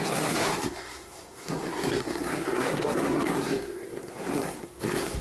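Vinyl of a partly deflated inflatable pool toy crinkling and rubbing as it is handled, in several uneven bursts of rustling.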